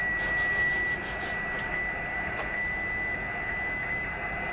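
Radio receiver tuned to an empty satellite transponder: steady static hiss with a thin, steady high whistle, typical of a local birdie, and a few light clicks in the first two seconds.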